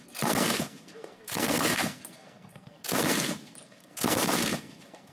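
Browning Automatic Rifle firing on full auto in short bursts of a few rounds each, four bursts about a second apart, with another starting right at the end.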